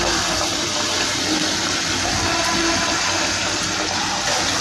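Batter-coated sweet potato bondas frying in hot oil: a faint, steady sizzle.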